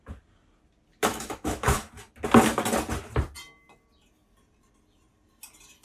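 Wire whisk scraping and clinking against the sides of a stainless steel saucepan as a roux is whisked. A spell of clattering starts about a second in and lasts a couple of seconds, with a shorter one near the end.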